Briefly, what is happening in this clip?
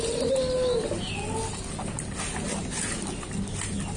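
Doves cooing.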